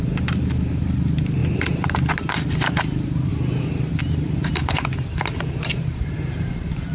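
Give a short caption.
Small plastic clicks and scrapes as batteries are fitted into a toy gun's plastic battery compartment, scattered irregularly, over a steady low hum.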